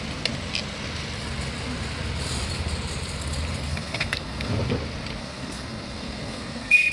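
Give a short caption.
Battery-powered toy domino train running over a hard surface: its small motor runs steadily while plastic domino tiles click and clatter.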